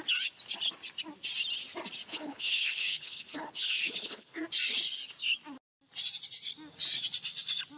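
Baby macaque screaming: rapid, high-pitched squeals and shrieks over and over, distress calls of a baby being grabbed and handled by an older monkey. The cries break off briefly about five and a half seconds in, then start again.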